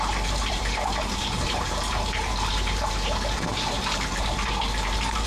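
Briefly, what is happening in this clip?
Flat paintbrush dabbing and brushing a wet caustic soda and xanthan gum stripping gel onto a painted metal panel: soft wet brushing with many small ticks and clicks over a steady faint hiss.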